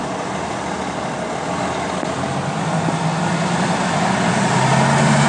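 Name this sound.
log truck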